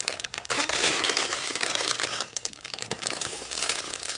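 Plastic candy packaging crinkling as it is handled: foil-plastic gummy-bear bags being set down, then rustling as a hand digs into a box of wrappers. The crackle is busiest in the first couple of seconds and thins out near the end.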